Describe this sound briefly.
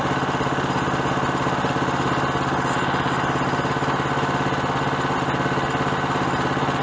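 Small gas engine of a Woodland Mills portable bandsaw sawmill running steadily at a constant speed.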